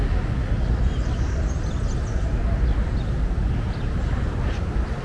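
Outdoor park ambience: a steady low rumble with a few faint bird chirps now and then.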